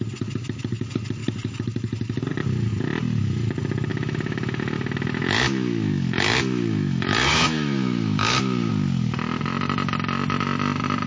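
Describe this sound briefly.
Suzuki Satria FU 150 single-cylinder four-stroke engine, built with exhaust-profile camshafts on both intake and exhaust, revved over and over, its pitch climbing and dropping with each twist of the throttle. Its sound is called fiercer with these cams.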